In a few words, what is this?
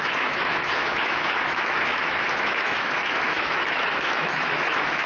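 audience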